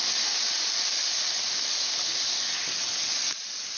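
Butter, olive oil, garlic and lemon juice sizzling steadily in a hot cast-iron skillet. The sizzle drops suddenly quieter about three and a half seconds in.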